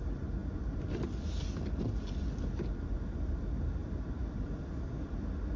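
Car driving on a snow-covered road, heard from inside the cabin as a steady low rumble of engine and tyres. A brief hiss and a couple of light knocks come between a half and two and a half seconds in.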